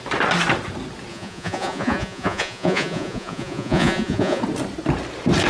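A cardboard gift box being handled and opened: several short scrapes and knocks of cardboard, with paper rustling between them.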